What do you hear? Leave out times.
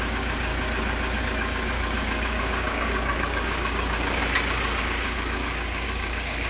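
An engine idling steadily.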